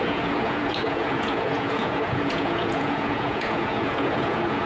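Soft squishes and scattered small sharp clicks as fingers mix and gather rice and fried vegetables on a steel plate.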